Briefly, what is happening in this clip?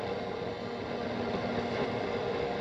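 Grundig 3060a valve radio's loudspeaker giving a steady hiss and rush of shortwave static as it is tuned, with faint steady tones underneath and no station coming through.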